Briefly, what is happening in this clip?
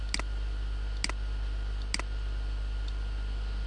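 Computer mouse button clicking, four sharp clicks.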